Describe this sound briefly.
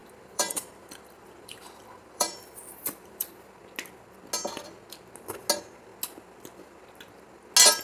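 Close-up eating sounds: chewing and mouth clicks, with fingers scraping and tapping on a metal plate. The sounds come as scattered sharp clicks and taps.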